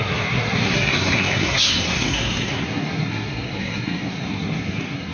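Steady low rumble of a motor vehicle engine running, under even background noise, with a faint click about one and a half seconds in.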